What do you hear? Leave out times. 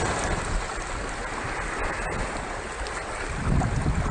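Small sea waves washing over coastal rocks.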